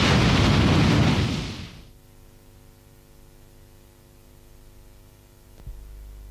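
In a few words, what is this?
soundtrack hum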